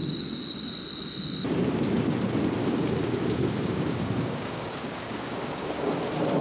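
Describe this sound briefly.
Steady rain hissing.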